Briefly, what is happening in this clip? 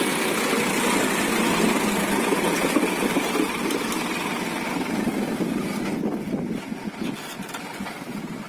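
Sonalika DI 47 RX tractor's diesel engine running under load as it pulls a trolley heaped with soil.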